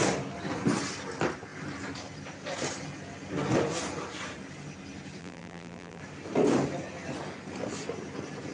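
Okra pods rustling and clattering as gloved hands scoop and sweep handfuls from a heap and drop them into cardboard boxes. The knocks come irregularly, the loudest about two-thirds of the way through, over a steady low hum.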